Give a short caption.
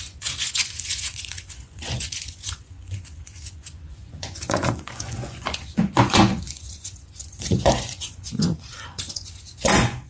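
Crinkling and tearing of craft materials being handled.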